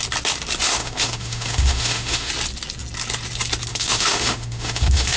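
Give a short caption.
Foil trading-card pack wrappers crinkling and tearing, handled and crumpled in quick irregular rustles.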